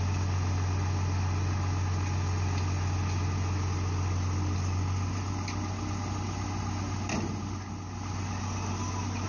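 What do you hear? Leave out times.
Diesel engine of a Komatsu mini excavator running steadily under work as it digs and loads soil, with a dump truck's diesel engine running alongside; a deep steady drone.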